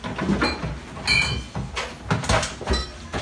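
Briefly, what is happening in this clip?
Light knocks and clicks of things being handled on a counter.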